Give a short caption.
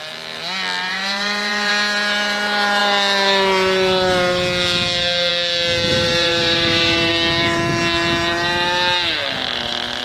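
Model airplane's SC 25 two-stroke glow engine in flight, a steady buzzing note that slides down and back up in pitch as the plane passes and turns.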